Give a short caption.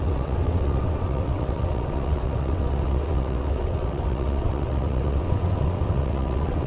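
Bus engine and road noise heard from inside the cabin as it moves along in slow freeway traffic.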